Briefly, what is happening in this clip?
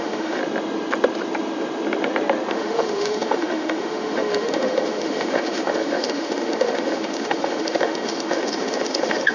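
Removable contact paper being laid onto a sheet of adhesive vinyl and smoothed down by hand: faint scattered crinkles, taps and rubbing over a steady low hum.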